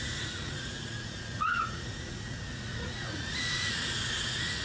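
A small mini quadcopter drone's propellers whining as it hovers, the pitch wavering and rising and the whine growing louder about three and a half seconds in. A short, loud, high chirp about one and a half seconds in.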